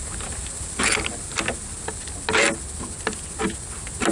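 Iron binding chain knocking and scraping against the logs as it is fastened around the load: about half a dozen short, sharp knocks at uneven intervals.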